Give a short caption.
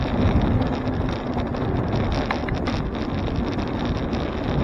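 Wind rushing over a bike-mounted camera's microphone as the bicycle rides along, a steady noise with low rumble.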